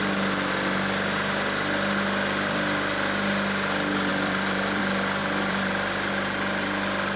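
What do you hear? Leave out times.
Crawler bulldozer's diesel engine running steadily.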